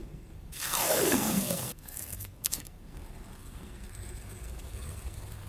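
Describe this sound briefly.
A drawer sliding open with rummaging and clicks.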